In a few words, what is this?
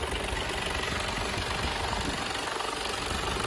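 truck engine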